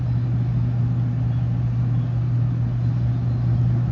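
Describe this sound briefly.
A steady low hum that stays even throughout, with no distinct events.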